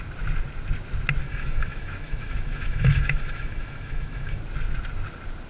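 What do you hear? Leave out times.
Downhill mountain bike rolling over a rough dirt trail, heard from a helmet-mounted camera: a steady rumble of wind and tyres, with several sharp rattling knocks from the bike over bumps.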